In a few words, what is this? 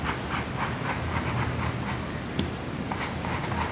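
paintbrush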